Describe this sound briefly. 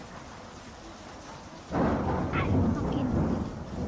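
Thunderstorm: steady rain hiss.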